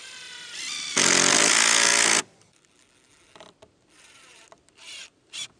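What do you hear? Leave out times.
Electric power tool spinning up with a rising whine.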